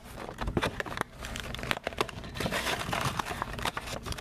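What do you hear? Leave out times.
Stiff clear plastic blister pack of a Mattel diecast toy car crackling and crinkling as it is pried and torn away from its cardboard backing card, with many irregular snaps.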